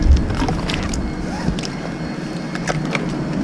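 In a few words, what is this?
climbing rope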